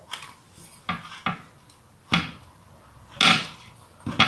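Irregular knocks and clicks from handling a stick vacuum cleaner's motor: about seven separate hard taps, the loudest about three and a half seconds in.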